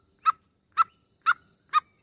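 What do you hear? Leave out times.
Junglefowl lure call.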